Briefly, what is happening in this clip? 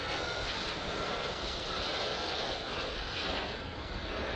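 Boeing 757 jet airliner's engines on landing approach: a steady jet noise over a low rumble.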